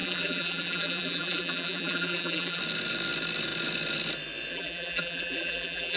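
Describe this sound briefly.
3.5-inch hard drive seeking continuously under a seek-time benchmark: a fast buzzing chatter from the head actuator over a steady high-pitched whine.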